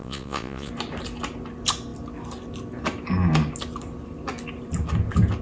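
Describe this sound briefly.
Close-miked chewing and biting of seaweed salad: many small, crisp, wet mouth clicks and light crunches.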